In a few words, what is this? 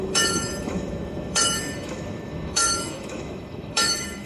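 crossing bell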